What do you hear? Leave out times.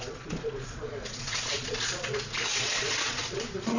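The sealed box is torn open.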